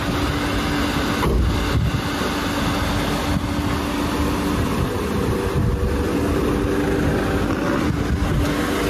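Vehicle engine idling with a steady hum, over a low rumble on the microphone.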